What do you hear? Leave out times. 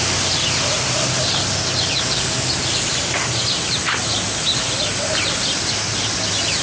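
Small birds chirping in short, quick calls over and over.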